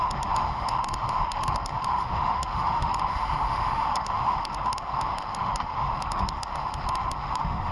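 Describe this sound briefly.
Road bike riding on tarmac heard from a bike-mounted action camera: steady wind and tyre noise, with many quick, irregular clicks and ticks over it.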